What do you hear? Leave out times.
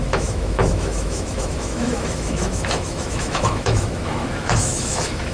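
Writing on a board: several sharp taps and short scratching strokes of the writing tool as a diagram is drawn.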